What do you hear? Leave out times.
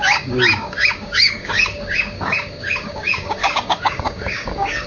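Mixed flock of ducks, geese and chickens feeding at a bowl of rice.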